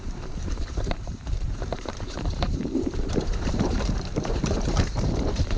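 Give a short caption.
Mountain bike descending a dirt trail at speed: wind rushing over the camera microphone, tyres rolling over dirt and roots, and the bike rattling and knocking over bumps.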